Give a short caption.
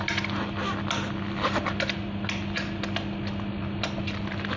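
Allen key clicking and scraping against the bolts of a Megawheels S5 electric scooter's folding stem joint as they are worked to tighten the loose front pole: many small, irregular metal clicks over a steady low hum.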